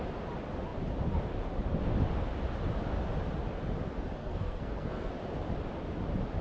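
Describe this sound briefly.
Ocean surf washing onto a beach, with wind buffeting the microphone as a steady low rumble.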